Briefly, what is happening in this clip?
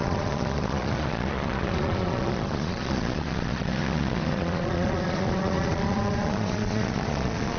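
Onboard sound of an F3 open-wheel race car's engine at speed, with heavy wind rush.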